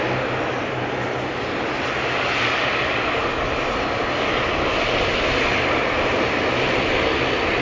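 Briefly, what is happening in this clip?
Bombardier DHC8-Q400 turboprop airliner's two engines and propellers at takeoff power during its takeoff roll: a steady drone with propeller tones.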